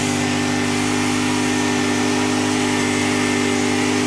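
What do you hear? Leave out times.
Snowblower engine running steadily under load, its impeller throwing snow out of the chute as it cuts through deep snow.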